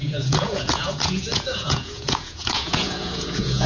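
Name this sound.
trading cards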